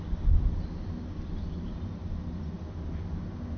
Bird Table, Cloughinnea Road, Forkhill, South Armagh. World Listening Day. WLD
Newry and Mourne, UK, 9 March